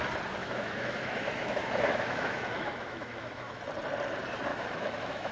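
Vintage triplane's engine running at low power as it lands and taxis across a grass airfield, a steady engine noise that dips slightly partway through.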